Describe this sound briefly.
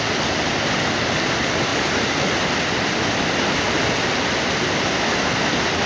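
Canal water pouring over a low concrete weir, a steady rushing with no change in level.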